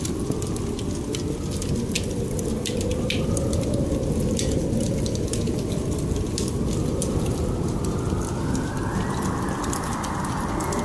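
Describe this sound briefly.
Added ambience of wind and a crackling fireplace.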